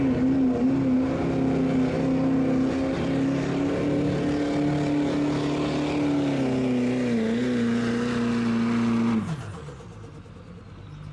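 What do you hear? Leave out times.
Diesel pickup truck engine held at full throttle under load while pulling a weight sled, its pitch steady with slight wobbles.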